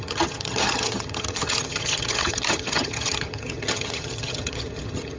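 Clear plastic bag crinkling as model kit sprues are handled and taken out of it, with a few sharper crackles about two seconds in.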